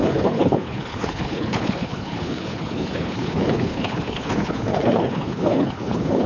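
Wind buffeting the microphone of a camera on a moving mountain bike, surging louder and softer, over the crunch of tyres on a gravel track, with scattered small clicks and rattles.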